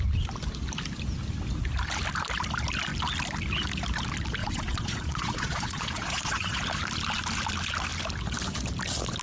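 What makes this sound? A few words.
fish splashing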